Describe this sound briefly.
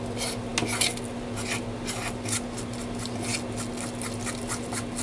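A spoon scraping and clacking against the inside of a ceramic-coated pan while flour is stirred into a thick sweet-potato dough, in many short irregular strokes.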